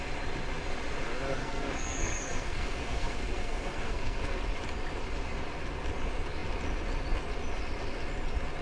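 Bicycle ride over brick pavers heard on an action camera: wind buffeting the microphone and tyre rumble make a loud, uneven low rumble. A single short high chirp sounds about two seconds in.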